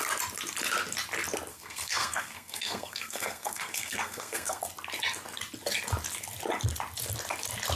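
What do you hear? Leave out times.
A pit bull chewing raw meat and bone close to the microphone: irregular wet smacking and crunching of bone, with occasional low thumps.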